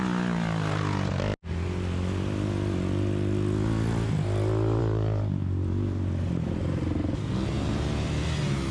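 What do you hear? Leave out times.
Several mini quad racing engines revving hard, their pitch climbing and dropping again and again as the quads accelerate, shift and back off.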